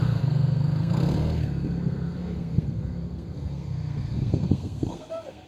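Side-by-side UTV engine running hard and steady as the machine sits bogged down in about a metre of deep snow, unable to climb out. The engine sound drops away sharply about five seconds in.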